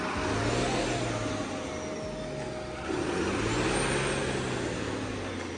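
Truck engine revving hard in two surges as it labours up a muddy slope, straining and unable to climb.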